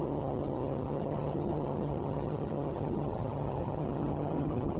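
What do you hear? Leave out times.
Chikuho Electric Railway 3000-series electric train running, heard from inside the passenger car: a continuous rumble of wheels on rails with a few rail-joint clacks.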